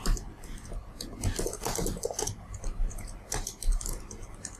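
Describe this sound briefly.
Computer keyboard typing: quiet, irregular keystrokes in short runs as a line of code is entered.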